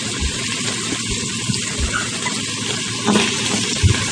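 Onion and garlic sizzling gently in oil in the steel inner pot of an Instant Pot on its sauté setting: a steady hiss, with two light knocks near the end.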